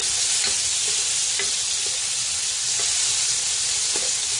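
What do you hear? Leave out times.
Sliced onion, garlic and tomato sizzling in hot oil in a metal pan, with a spoon stirring and clicking against the pan.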